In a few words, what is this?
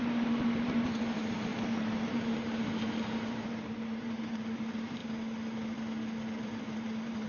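power tool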